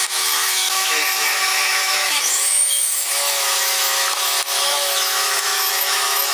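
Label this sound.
power saw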